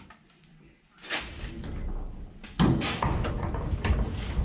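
Sheet-metal access lid on a New Holland TR88 combine being opened and propped with its rod: metal clanking and rattling, the loudest knock about three seconds in.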